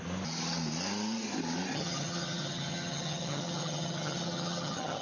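Off-road Jeep engine revving, its pitch rising and falling, then held at a steady high note for about three seconds while the Jeep climbs a steep muddy slope under load. The note drops away near the end.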